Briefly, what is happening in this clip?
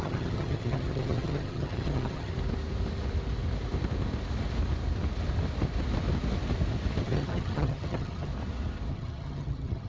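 A 2020 BMW M2 Competition at speed on a track: heavy wind and road rumble on the microphone, with the car's twin-turbo inline-six heard faintly beneath. The engine note climbs slowly under acceleration a few times.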